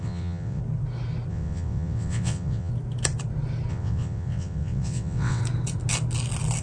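Grid washi tape being worked and torn by hand: faint scattered crinkles and small ticks from the paper tape, which is tearing with difficulty, over a low steady hum.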